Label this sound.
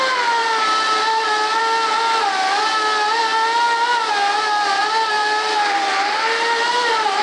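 rotary tool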